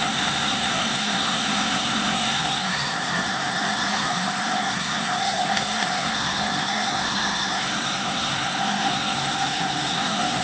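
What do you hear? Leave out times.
Hot air rework station blowing a steady rush of air with a low, even hum while it heats a surface-mount zero-ohm resistor to melt its solder.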